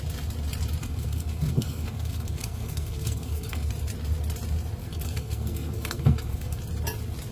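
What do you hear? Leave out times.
Fried rice sizzling in a stainless steel wok, with a steady low hum underneath. A metal spatula now and then clinks and scrapes against the pan.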